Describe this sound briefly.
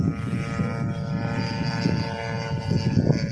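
Small petrol grass-cutter engine of a homemade radio-controlled plane, droning at a steady pitch as the plane flies overhead.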